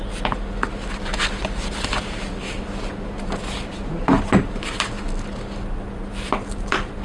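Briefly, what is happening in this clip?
E-reader flip cases handled by hand: irregular sharp clicks, taps and light rustling as the covers are opened and closed and the cases are set down on a tabletop.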